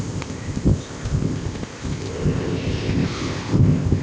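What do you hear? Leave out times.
Wind buffeting the microphone of a camera riding on a moving road bike, a steady gusty rumble.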